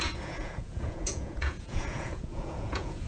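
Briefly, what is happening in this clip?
Rolling pin worked back and forth over bread dough on a countertop: irregular clicks and knocks from the pin and hands against the counter, over a low rumble of rolling.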